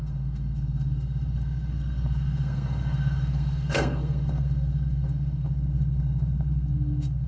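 Hand trigger spray bottle squirting oil in short, quick hisses, several a second, over a steady low hum. A single sharp knock about four seconds in is the loudest sound.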